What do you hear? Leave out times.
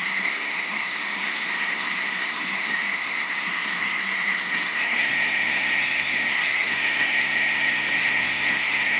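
Large horizontal band sawmill running steadily, its blade sawing through a log on the carriage.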